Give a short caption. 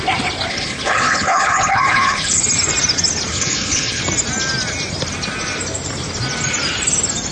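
Sheep bleating.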